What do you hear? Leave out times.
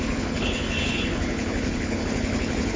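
A steady mechanical drone.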